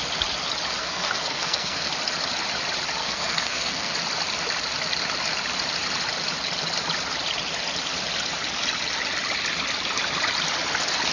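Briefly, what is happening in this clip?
Small forest stream running over rock slabs and between boulders: a steady rush of flowing water.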